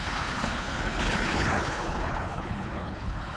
Sound effects > Vehicles
Bus that is leaving away from the microphone.
bus, transportation, vehicles